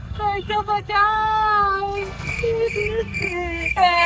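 A high voice singing in long, drawn-out, wavering notes, with a steady thin high tone joining about halfway through.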